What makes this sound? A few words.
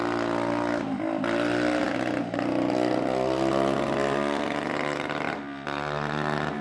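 dirt bike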